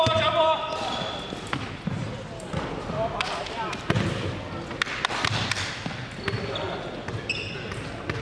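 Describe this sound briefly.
Basketball game on a hardwood court: the ball bouncing, with short high sneaker squeaks on the floor and players calling out to each other.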